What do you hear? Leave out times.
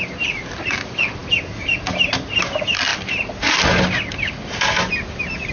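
Machete chopping at a green bamboo pole: sharp, irregular strikes, some in quick pairs, with chickens chirping in the background.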